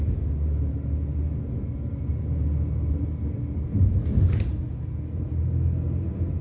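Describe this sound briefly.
Steady low rumble of a moving city bus, its engine and road noise heard from inside the cabin.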